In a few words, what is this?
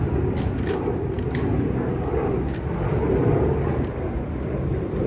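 rifle handling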